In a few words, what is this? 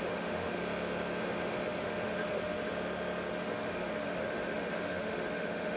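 generator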